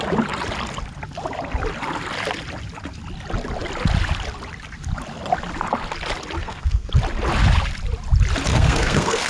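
Kayak paddle strokes in calm river water: the blade dipping, splashing and dripping, swelling and fading every second or two. Low rumble from wind on the microphone is strongest in the last few seconds.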